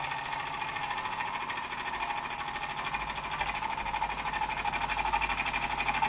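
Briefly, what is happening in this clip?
Wilesco D20 toy steam engine running at speed: a rapid, steady chuffing from its single oscillating cylinder as the flywheel spins, with the boiler water running low.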